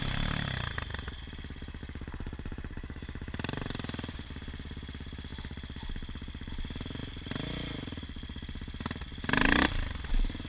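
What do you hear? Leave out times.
A small engine running and revving up and down repeatedly. It is broken by several loud clattering jolts.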